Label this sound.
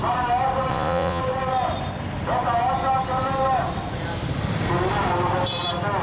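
singing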